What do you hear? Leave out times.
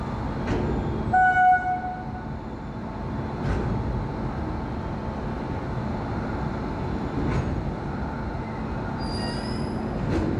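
Electric locomotive hauling a passenger train out of the station, its machinery giving a steady hum.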